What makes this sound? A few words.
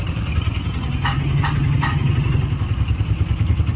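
engine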